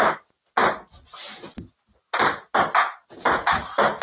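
Table tennis ball clicking off paddles and a small table. Two single hits come first, then a quick rally of about three hits a second.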